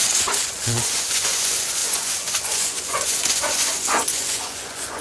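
Two dogs, a Weimaraner and a German shorthaired pointer, running through long grass close by: a steady rustle with several short dog sounds spread through it.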